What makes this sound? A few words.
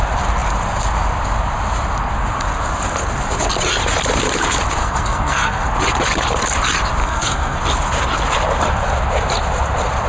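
dog toy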